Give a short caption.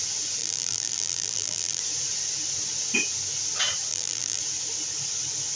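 Leafy greens sizzling steadily in a stainless steel wok over a gas flame, a high, even hiss, with a few faint clicks now and then.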